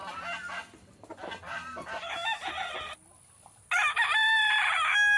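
A rooster crows once, loudly, about three and a half seconds in, in a call lasting under two seconds. Softer chicken clucking comes before it.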